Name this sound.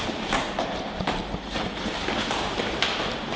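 knocking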